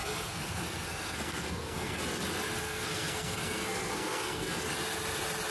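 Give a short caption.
Small Bauer shop vac, filter removed, running steadily with a steady hum as its hose sucks up leftover water and air from the floor of a drained hot tub. A few sharp clicks come through now and then.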